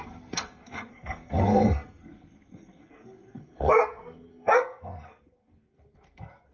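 St. Bernard barking: two loud barks about a second apart a little past halfway, after a shorter, rougher noise about one and a half seconds in, with light knocks and scuffles of play in between.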